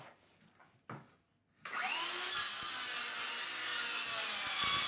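DeWalt DCS391 18-volt cordless circular saw spinning up about two seconds in, with a rising whine, then cutting steadily through 18 mm plywood. A few light handling knocks come before it starts.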